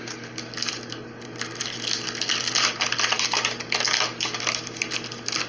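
Foil wrapper of a Pokémon TCG booster pack crinkling and tearing as it is handled and opened, a dense run of quick crackles that thickens about one and a half seconds in.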